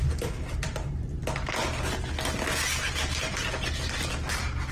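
Crinkling and rustling of a clear plastic cash envelope and paper banknotes as a bill is slid into the envelope's pocket, with many small irregular clicks and taps.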